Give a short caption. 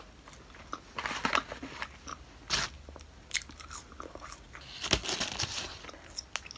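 A person crunching and chewing fast food close to the microphone.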